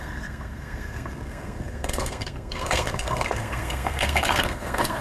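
Plastic Hot Wheels Lift & Launch toy car hauler being moved by hand. From about two seconds in comes a run of clicking and clattering from its plastic parts and the small die-cast cars riding on it.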